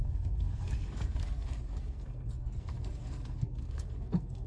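Car cabin noise while driving slowly over a rough dirt track: a steady low rumble from the engine and tyres, broken by a few short knocks as the car goes over the bumps. The sharpest knock comes near the end.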